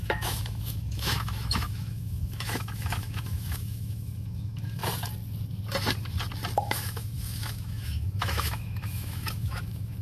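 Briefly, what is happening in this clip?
Metal spade blade chopping and scraping into dry soil, grass and leaf litter in repeated irregular strokes, over a steady low rumble.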